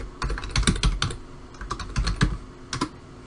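Typing on a computer keyboard: a run of quick keystrokes at uneven spacing, stopping shortly before the end.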